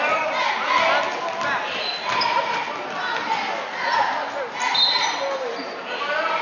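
Basketball game in a gym: sneakers squeak on the hardwood court as players run, amid shouting from players and spectators and the ball bouncing. A steady high whistle sounds near the end, as a referee's whistle stops play.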